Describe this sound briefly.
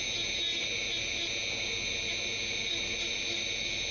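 Handheld rotary tool running with a steady high-pitched whine, its small round burr grinding away at a piece of XPS foam to thin it down, with short irregular scratching whenever the bit bites in.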